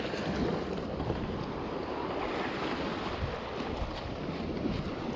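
Small surf washing in around jetty rocks and sloshing in the shallows, a steady rush of water with wind on the microphone.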